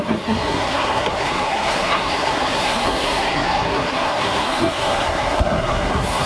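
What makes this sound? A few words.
steam train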